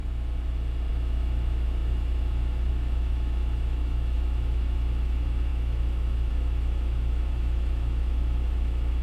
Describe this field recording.
from Guishan Station to Daxi Station, Binaural recordings, Zoom H4n+ Soundman OKM II